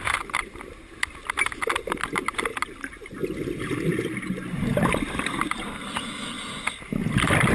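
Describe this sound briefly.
Scuba regulator breathing underwater.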